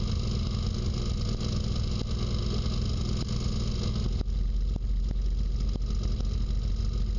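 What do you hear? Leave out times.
Inflatable hovercraft's engine and lift/thrust fan running steadily while it glides over snow.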